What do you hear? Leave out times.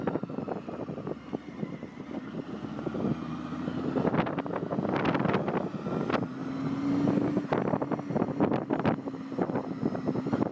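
Wind buffeting the phone's microphone on a moving Honda motorcycle, with the engine's note faintly underneath.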